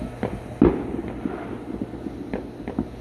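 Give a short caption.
Fireworks and firecrackers going off: scattered sharp pops at irregular times.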